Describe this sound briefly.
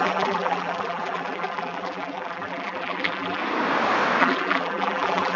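Distant jet noise from an Airbus A330-243's Rolls-Royce Trent 700 engines on the runway for takeoff.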